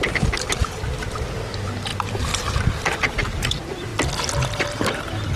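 Date palm sap poured from a plastic jug into a small plastic cup, with scattered light clicks and taps as the plastic vessels are handled.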